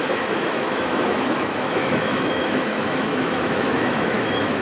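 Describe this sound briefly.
Freight train tank cars and covered hoppers rolling past close by: steady steel-wheel rumble and clatter over the rail joints, with now and then a brief faint wheel squeal.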